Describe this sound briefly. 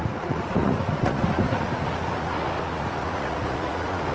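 Steady low rumble of diesel semi-truck engines idling, mixed with wind noise.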